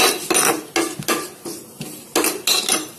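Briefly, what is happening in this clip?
Steel spoon clinking and scraping against a small black kadai while stirring dry coconut slices frying in ghee.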